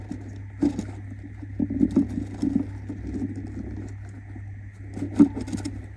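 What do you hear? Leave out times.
Budgie hen moving about in a wooden nest box lined with shredded paper: irregular rustling and scratching of the nesting material, with scattered small clicks from claws or beak on the wood.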